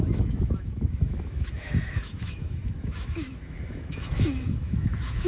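A child bouncing on a trampoline: dull low thumps of the mat with a rumbling background, and a few short pitched vocal sounds in the second half.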